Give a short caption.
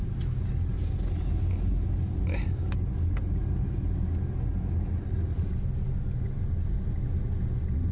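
Steady low rumble heard inside the cabin of a 2008 Renault Samsung QM5 while it idles, with a few faint clicks.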